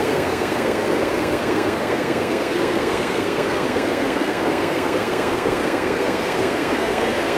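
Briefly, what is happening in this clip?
Ocean surf making a steady rushing wash.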